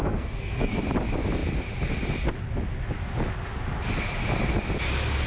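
Wind buffeting the camera microphone during a mountain-bike ride, with a steady low rumble and frequent knocks and rattles over rough ground. A high hiss comes and goes twice, each time for about two seconds.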